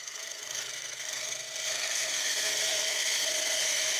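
Bowl gouge cutting a large wooden bowl spinning on a wood lathe: a steady shearing hiss with the lathe's hum beneath, growing louder over the first two seconds as the cut deepens, then cut off abruptly.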